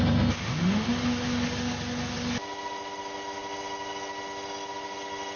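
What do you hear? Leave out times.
Tornador Black air-powered cleaning gun blasting compressed air mixed with tap water into car carpet.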